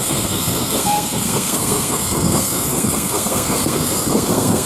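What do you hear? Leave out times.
Steam-hauled passenger train heard from a coach window: the coaches' wheels running steadily on the rails, with the hiss of steam from the GWR locomotives at the head of the train.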